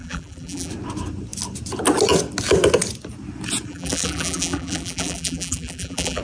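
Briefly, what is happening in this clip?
Strips of paper being folded, creased and handled, with irregular rustles and scattered sharp clicks.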